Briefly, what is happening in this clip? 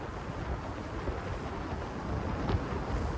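Wind buffeting the microphone on a boat under way at sea, with water rushing past the hull.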